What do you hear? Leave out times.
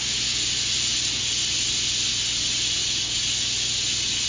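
A few light kitchen taps and knocks.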